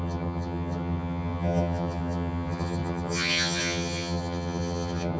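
Drag of a Shimano Sahara 2500 spinning reel clicking as a running fish pulls line off against it, over a steady low rush, with a short louder hiss about three and a half seconds in.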